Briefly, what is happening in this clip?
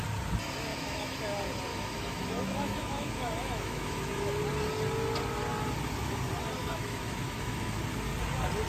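Busy street ambience.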